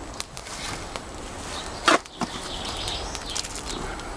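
Steel garden spade scooping compost and tipping it into a wooden planting box: soft rustling and scraping, with one louder sharp stroke of the blade about two seconds in.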